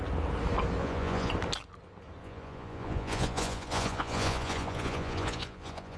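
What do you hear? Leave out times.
Close-up eating sounds of a man chewing and biting chicken feet: crackly crunches and clicks.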